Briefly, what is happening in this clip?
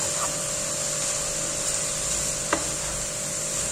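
Wooden spoon slowly stirring shredded cabbage in a frying pan over a soft, steady sizzle of sautéing.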